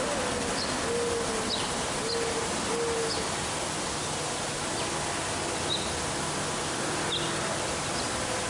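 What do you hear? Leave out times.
Gambel's quail chicks peeping while brooded under the hen.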